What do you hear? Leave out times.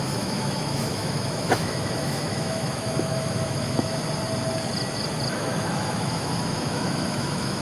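A steady, high-pitched chorus of insects such as crickets.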